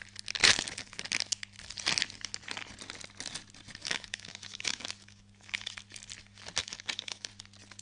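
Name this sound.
snack wrapper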